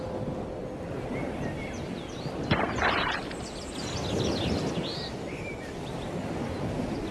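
Seaside ambience: a steady wash of surf-like noise with scattered short bird calls, and a brief noisy rush about three seconds in.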